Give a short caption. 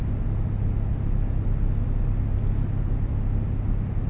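Car engine and road rumble heard from inside the cabin: a steady low hum while stopped.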